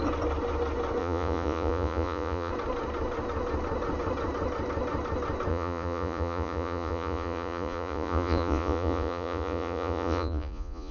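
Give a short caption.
Fabric being handled and positioned, with scattered short clicks and rustles.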